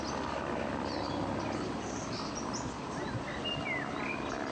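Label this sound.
outdoor ambience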